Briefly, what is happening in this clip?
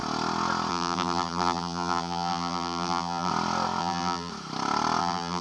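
Honda Rancher 420's single-cylinder engine with an HMF exhaust revving hard and held at high revs as the quad churns in deep mud.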